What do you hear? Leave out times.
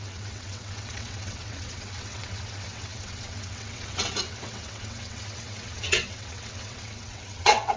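Sliced onions, cashews and almonds simmering and sizzling in a little water in a nonstick pan as the water cooks off, with a spatula knocking against the pan a few times while stirring.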